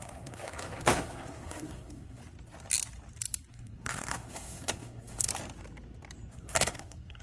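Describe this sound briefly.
Clear plastic wrapping crinkling and tearing as it is cut with a knife and pulled off a car bumper, with irregular crackles and sharp rips throughout.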